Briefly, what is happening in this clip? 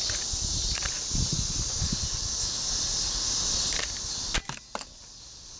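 Crickets chirping steadily in the background, with several sharp clicks and knocks from handling a multimeter probe and the meter.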